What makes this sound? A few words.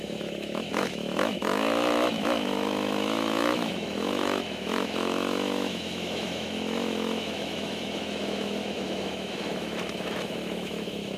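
dirt bike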